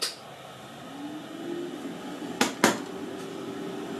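A 3D printer being power-cycled at its switch: a click, then a faint fan hum rising in pitch as it spins up and holding steady. Two sharp clicks follow near three seconds in.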